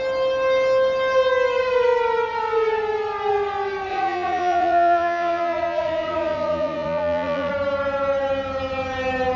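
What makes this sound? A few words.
warning siren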